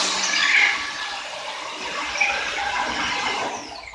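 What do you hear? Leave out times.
Electric drill boring a hole into a wall, in two runs.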